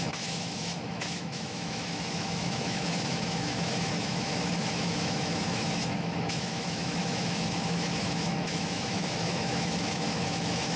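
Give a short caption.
Gravity-feed paint spray gun hissing as it sprays clear coat in passes, the hiss easing off briefly a few times between passes. A steady low machine hum runs underneath.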